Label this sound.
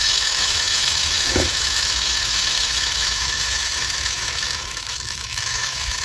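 pouring pellets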